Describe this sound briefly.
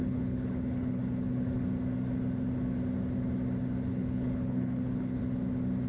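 Beechcraft Bonanza's piston engine and propeller running at a steady power setting, heard from inside the cockpit as an even, unchanging drone.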